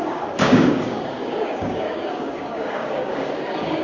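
A single heavy thud a little over half a second in, from a gymnast's vault hitting the springboard, table and landing mat, over steady crowd chatter in a large gym hall.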